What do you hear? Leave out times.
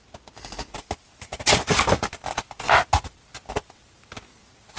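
Paper pages of a large picture book being handled and turned.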